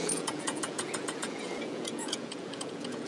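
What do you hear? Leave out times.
Sharp metallic clicks and knocks of a socket wrench working on the shock absorber strut's lower mounting bolts, over a steady engine-like hum.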